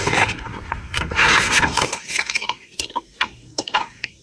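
Paper pages of a notebook being turned one after another, rustling and flicking. About two seconds in it goes almost silent, with only a few light ticks.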